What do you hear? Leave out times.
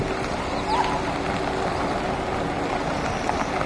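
Outdoor ambience: birds chirping over a steady hum and a hiss.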